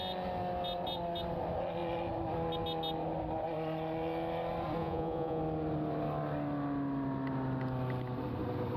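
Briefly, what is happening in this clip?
Yamaha FZ6's inline-four engine running steadily at road speed, its pitch drifting slowly up and down with the throttle.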